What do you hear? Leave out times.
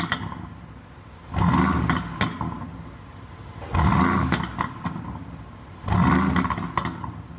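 Mercedes-AMG GT S 4.0-litre twin-turbo V8 revved while stationary, each rev dropping off into a burst of crackles and pops through the exhaust: a pops-and-bangs tune.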